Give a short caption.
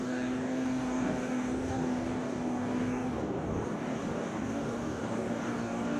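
Snowmobile engine running under throttle as the sled travels over snow.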